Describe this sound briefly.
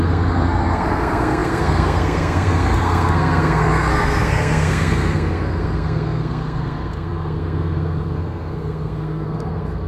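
Steady low drone of the Douglas DC-3's twin Pratt & Whitney R-1830 radial engines, slowly fading as the plane flies away.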